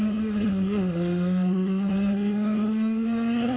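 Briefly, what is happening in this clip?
Peugeot 205 Rallye Group A car's four-cylinder engine, heard from inside the cabin, driven hard. The revs climb steadily in each gear and drop back slightly at quick upshifts.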